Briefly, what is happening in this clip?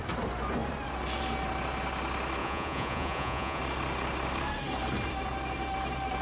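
Inside a bus: the engine runs with a steady low drone and a noisy cabin rumble.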